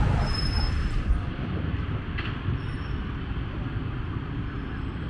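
Steady low rumble of road and rail traffic, easing a little after about a second, with a few faint high whines over it.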